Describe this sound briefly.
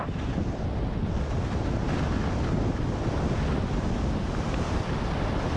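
Rushing wind buffeting the microphone of a GoPro Hero 11 during a fast downhill ski run, a steady low rumble. Over it come swells of hiss as the skis carve and scrape across groomed snow.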